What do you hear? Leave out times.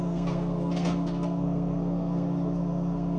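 Inside a BMC Procity city bus: the cabin's ventilation fans give a steady buzzing hum over the low running of its Cummins ISB6.7 diesel.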